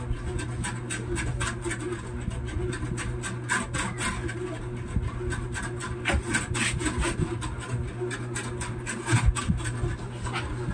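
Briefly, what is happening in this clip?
Hands handling a solar panel's cable and connector: steady rubbing and scratching with many small clicks, over a low steady hum.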